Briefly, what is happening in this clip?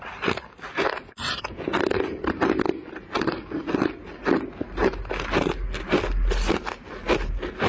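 Close-up chewing of big chunks of refrozen freezer frost.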